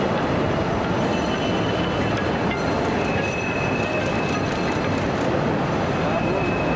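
Loud, steady outdoor noise of traffic and people's voices, with a few thin high squeals in the middle, each about a second long.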